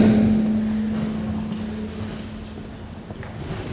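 A pause in a talk: a low steady hum fades away over the first two seconds or so, then a few faint taps near the end.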